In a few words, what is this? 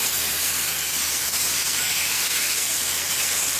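air blow gun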